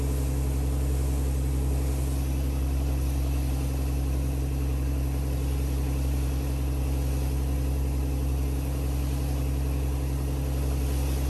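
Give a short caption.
A boat's engine running steadily under way, an even, loud low drone with no change in speed.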